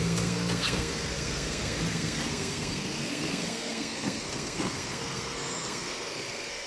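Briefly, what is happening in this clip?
Road traffic over a level crossing: cars and a light truck drive past, their engines rising in pitch as they pull away.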